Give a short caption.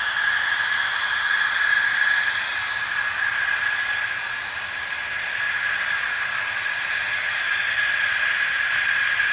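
F-16 fighter jet engines running on the ground.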